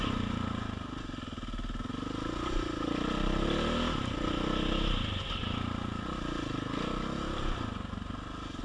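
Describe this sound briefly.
KTM 500 single-cylinder four-stroke dirt bike engine running hard over a rocky trail, its pitch rising and falling again and again with the throttle. Occasional sharp knocks and clatter come from the bike hitting loose rocks.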